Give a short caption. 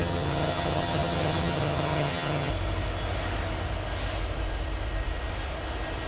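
Freight train rolling past with a steady low rumble of wheels on rail. After a cut, Norfolk Southern diesel locomotives approach and pass close by, their engines running with a steady drone.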